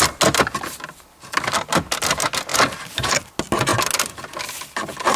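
Hard plastic dashboard trim parts of a Toyota Prius clicking and rattling as they are handled and worked loose by hand, in several bunches of sharp clicks with short pauses between.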